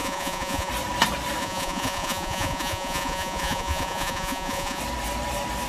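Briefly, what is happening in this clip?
Kaleido M10 Sniper Pro electric drum coffee roaster running.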